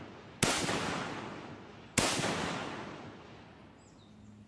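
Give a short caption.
Walther G41(W) semi-automatic rifle firing 7.92×57mm Mauser rounds.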